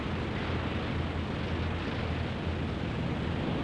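Rescue launch running at speed through choppy sea: a steady rush of water and spray over a low engine hum.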